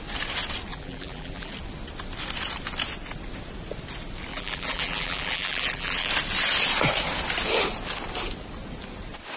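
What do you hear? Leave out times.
Insects singing: a steady high-pitched buzz.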